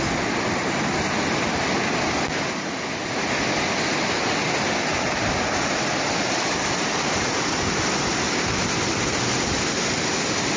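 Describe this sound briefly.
Ocean surf breaking and washing up a sandy beach in a steady rush.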